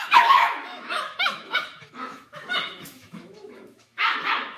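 Seven-week-old F1 Bernedoodle puppies barking and yipping: a run of short puppy barks one after another, loudest at the start and again about four seconds in.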